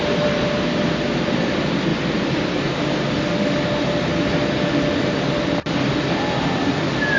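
Steady background rumble and hiss with a faint constant hum, cut by a brief dropout about six seconds in. A short high tone falls in pitch near the end.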